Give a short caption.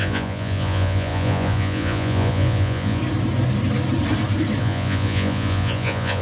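Steady hiss of masala and meat frying in a pot on a gas stove, with a tap running at the sink.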